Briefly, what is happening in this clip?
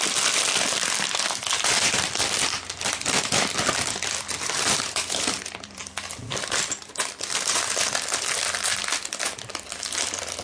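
Clear plastic Lego parts bag crinkling as it is opened and handled, with small plastic bricks clicking and clattering onto a wooden table.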